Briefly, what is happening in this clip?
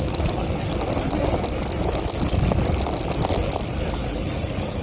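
Bicycle ride recorded from the bike: wind rumbling on the microphone.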